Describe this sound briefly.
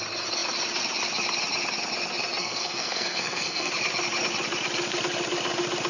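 Small model steam engines running at speed, a rapid even beat with steam hissing.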